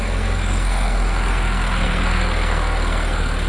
Ciaotou Sugar Refinery, Kaohsiung City - Under the tree
Rest in the park area, Sound from Transit Station, Hot weather